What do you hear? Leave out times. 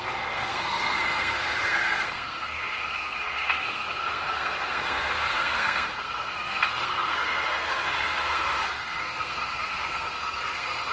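Sound unit of a 1/14-scale radio-controlled Mercedes-Benz tractor truck playing a simulated truck engine whose note rises in sweeps as it drives, with stretches of reversing beeps and short bursts of hiss several times.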